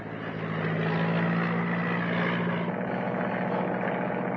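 Biplane's propeller engine droning steadily in flight overhead. Its tone shifts about three seconds in.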